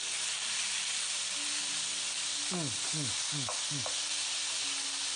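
Sirloin steak strips sizzling in hot oil in a cast-iron skillet as tongs spread them out: a steady frying hiss. A few short falling tones come about three seconds in.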